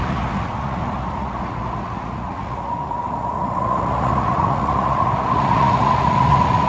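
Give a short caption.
Wind and heavy sea surf in a steady low rumble.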